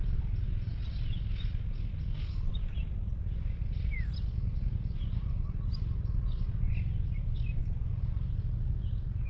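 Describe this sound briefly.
Steady low rumble of outdoor ambience with faint, scattered short bird chirps over it.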